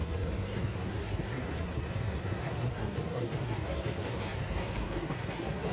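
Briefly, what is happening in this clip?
A mixed freight train's cars (tank cars, covered hoppers, boxcars) rolling past at speed: a loud, steady rumble with the wheels clattering on the rails.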